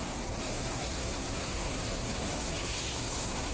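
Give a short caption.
Muddy floodwater of a mountain stream in spate after heavy monsoon rain, rushing past in a steady, even roar of water noise.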